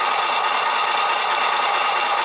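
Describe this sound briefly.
Model locomotive's ESU LokSound DCC sound decoder playing an EMD 8-567 diesel engine running under way, heard through the model's small on-board speaker.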